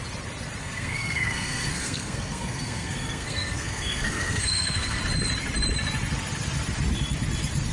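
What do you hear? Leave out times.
A motorcycle ridden through shallow floodwater.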